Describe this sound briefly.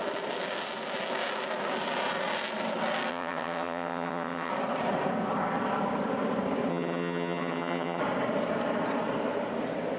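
Avro Vulcan's four Rolls-Royce Olympus turbojets at take-off power as the bomber climbs away: a loud, steady rushing jet noise.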